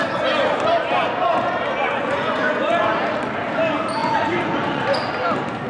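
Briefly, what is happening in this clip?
Basketball being dribbled on a gym's hardwood floor under constant chatter and shouting from spectators.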